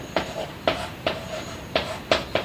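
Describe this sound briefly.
Chalk writing on a blackboard.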